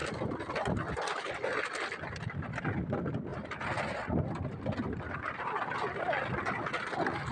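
Motorcycle ridden slowly over a bamboo bridge, its engine running under a continuous clatter of the loose bamboo deck knocking and rattling beneath the tyres.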